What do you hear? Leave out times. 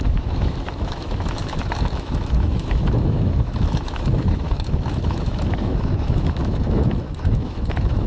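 Mountain bike ridden fast over a dirt forest trail: the tyres rumble over the ground and the bike rattles and knocks over bumps and roots, with wind buffeting the microphone.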